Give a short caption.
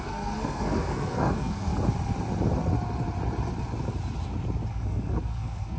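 Heavy earthmoving machinery's diesel engine running steadily.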